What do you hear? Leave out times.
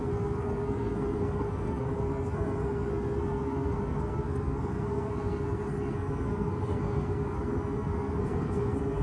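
Cabin noise of a Boeing 737 MAX 8 on the ground with its CFM LEAP-1B engines at idle while it taxis slowly: a steady rushing hum with one constant mid-pitched tone.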